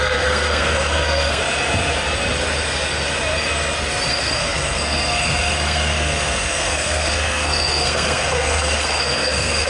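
Radio-controlled model construction machines with electric motors whining at several high pitches that shift slowly up and down as they work, over a steady low hum.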